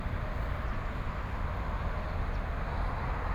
Taitung Forest Park, Taiwan - Environmental sounds
Traffic Sound, Environmental sounds, Binaural recordings, Zoom H4n+ Soundman OKM II ( SoundMap20140117- 9)